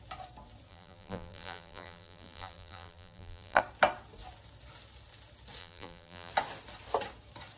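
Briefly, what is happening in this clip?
A spatula scraping and knocking against a pan as fried rice is stirred, over a light sizzle. The strokes come irregularly.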